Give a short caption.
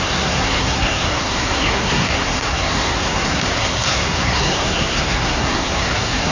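Steady rain falling.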